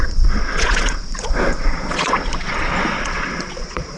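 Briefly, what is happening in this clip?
Water lapping and sloshing against a fishing boat's hull, in uneven swells.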